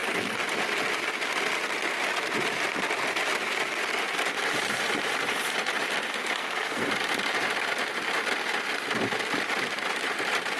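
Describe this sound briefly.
Steady rain on the car's windshield and roof, heard from inside the cabin.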